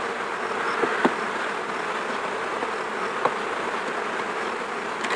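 Honey bees buzzing steadily over an open hive, with two sharp clicks, about a second and a half and nearly three and a half seconds in, as a metal hive tool works among the wooden frames.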